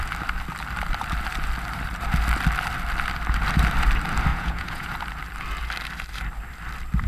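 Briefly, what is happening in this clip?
Wind buffeting the microphone of a camera carried down a ski slope.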